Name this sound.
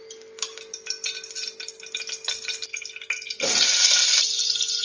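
pressure cooker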